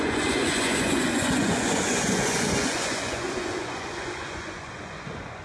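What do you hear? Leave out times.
Airbus A340's four turbofan engines as the airliner passes low overhead on final approach.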